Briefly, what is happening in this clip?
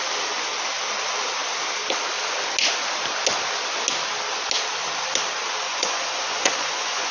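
Hand-held stone pounding rotten oil-palm fruit against a concrete floor to crush it into bait.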